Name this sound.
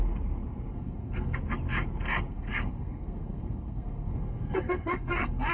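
car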